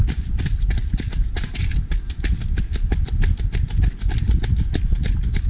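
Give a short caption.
Fast running footsteps on a stony, gravelly downhill trail, close to the microphone, over a heavy low rumble on the microphone.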